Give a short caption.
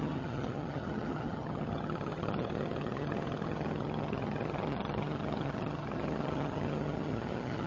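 Cruiser motorcycle's V-twin engine running at road speed, heard from the rider's seat with wind noise over the microphone.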